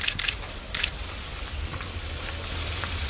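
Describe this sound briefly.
Steady low rumble under an even hiss.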